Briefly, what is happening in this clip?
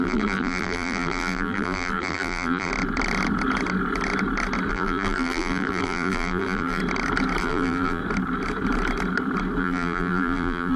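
Mountain bike on a trail.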